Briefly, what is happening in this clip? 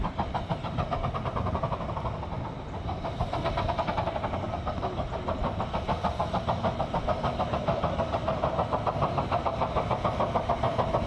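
15-inch gauge Pacific steam locomotive No.8 Hurricane working a passenger train.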